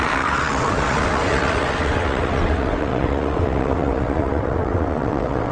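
Boeing 747's jet engines running on the rollout just after touchdown: a steady, loud, dense rush of noise.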